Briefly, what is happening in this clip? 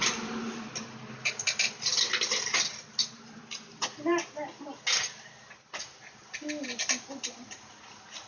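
Kick scooter clattering through tricks: a scattered series of sharp knocks and clicks as the deck and wheels hit the ground.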